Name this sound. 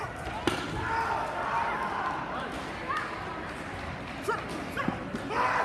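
sparring strikes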